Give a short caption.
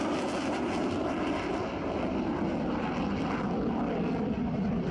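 F-16V fighter's Pratt & Whitney F100 turbofan at high power, a loud continuous jet roar as the aircraft climbs.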